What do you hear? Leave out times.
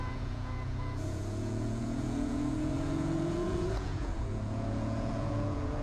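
Nissan Z sports car's V6 engine accelerating hard.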